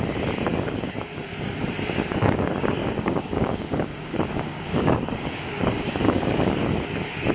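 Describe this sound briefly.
Boeing 737-300's CFM56-3 turbofan engines running at taxi power as the jet rolls past close by: a steady, loud rumble.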